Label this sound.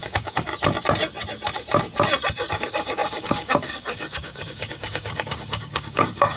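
machete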